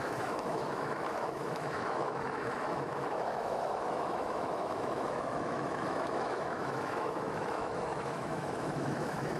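Skateboard wheels rolling on asphalt, a steady rolling noise heard close to the road surface, with a few faint clicks.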